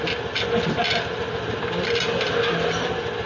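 Light crisp crackles, about five of them, as crispy fried chicken is pulled apart by hand, over a steady background rumble.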